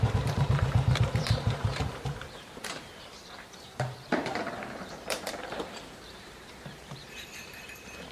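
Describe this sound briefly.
Motorcycle engine running with a rhythmic low pulse as the bike rolls up and stops.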